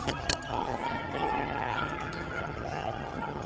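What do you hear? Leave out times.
Indistinct talk from people nearby, several voices overlapping.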